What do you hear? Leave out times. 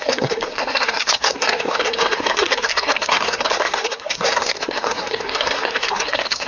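A person eating close to the microphone: wet chewing, crunching and mouth clicks in quick irregular succession, with fingers mixing rice and curry.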